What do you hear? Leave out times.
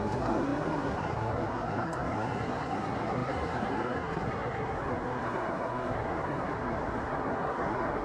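Steady traffic noise from a busy city street, an even wash of passing vehicles.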